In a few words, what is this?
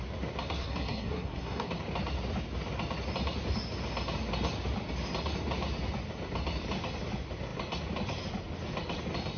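freight train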